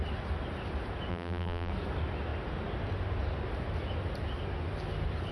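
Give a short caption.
Outdoor background: a steady low rumble with faint bird chirps now and then.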